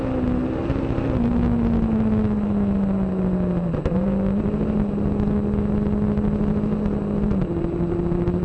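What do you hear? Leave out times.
Onboard sound of a Legend race car's Yamaha four-cylinder motorcycle engine running hard at speed, with wind and road noise.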